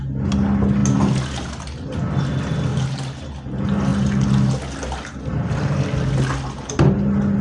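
Hisense 8kg top-loading washing machine in its wash cycle: the motor hums in stretches of about a second with short pauses as the pulsator turns back and forth, and water sloshes around the clothes in the drum. A sharp knock about six and a half seconds in as the lid is shut.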